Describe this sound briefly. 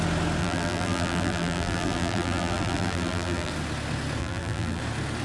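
Case Super M Series 2 backhoe loader's diesel engine running as the machine is driven.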